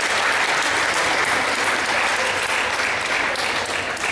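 Applause: many people clapping together in a dense, steady patter that eases off slightly near the end.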